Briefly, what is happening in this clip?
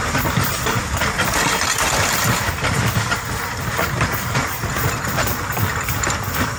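Steel wheels of a rail bike rolling over old, lightly maintained track.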